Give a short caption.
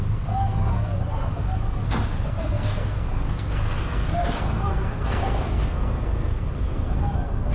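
Steady low rumble of an idling vehicle engine on a street, with people talking in the background and occasional sharp knocks.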